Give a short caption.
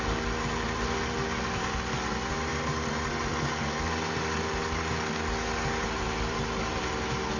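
Kioritz AZ850 spider mower's small engine running steadily at a constant speed while it cuts weeds.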